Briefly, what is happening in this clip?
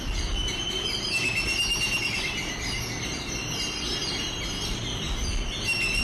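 A dense chorus of birds chirping, with many overlapping high calls and drawn-out, wavering squeals, over a steady low rumble.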